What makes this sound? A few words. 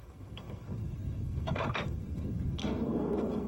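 harness buckle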